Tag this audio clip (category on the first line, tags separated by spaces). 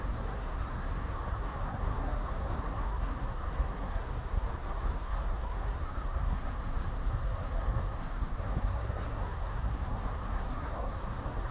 Soundscapes > Nature
nature field-recording natural-soundscape alice-holt-forest soundscape phenological-recording meadow raspberry-pi